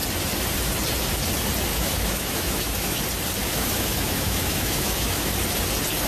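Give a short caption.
Steady rain falling.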